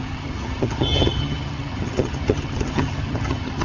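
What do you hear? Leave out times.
Computer keyboard being typed on: scattered, irregular key clicks, a few sharper than the rest, over a steady low hum.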